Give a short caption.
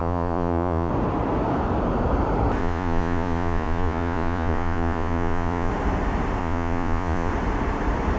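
Steady outdoor background noise with a heavy low rumble, like wind and distant engines.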